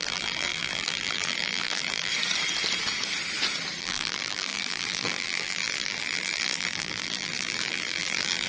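Clear plastic bag crinkling and rustling with scattered small clicks as parts are handled inside it, over a steady background hiss.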